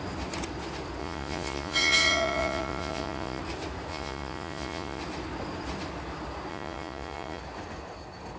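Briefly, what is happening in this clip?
Vande Bharat Express electric trainset passing close by: a steady rumble with wheels clattering over rail joints.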